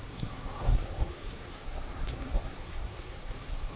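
About four faint computer mouse clicks while a curve point is dragged, over a low steady electrical hum.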